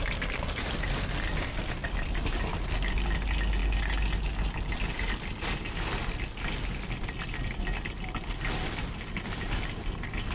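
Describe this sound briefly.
Pieces of fish frying in oil in a pan: a steady sizzle with scattered crackles, and utensils clicking against the dishes now and then.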